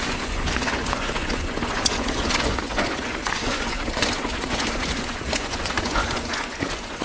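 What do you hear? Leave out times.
A Giant Trance 3 full-suspension mountain bike riding a dirt forest trail, heard from a camera mounted on the rider: a continuous rush of tyre and wind noise, with many small clicks and rattles from the bike over the rough ground.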